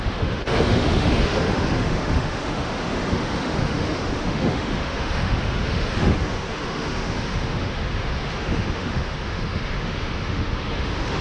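Ocean surf breaking and washing over the rocks in a steady rush, with wind buffeting the microphone. The sound changes abruptly about half a second in.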